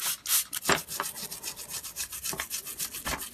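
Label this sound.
drill press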